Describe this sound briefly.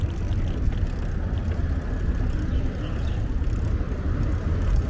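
Steady low rumble of riding a bicycle: wind buffeting the microphone and tyre noise on the path.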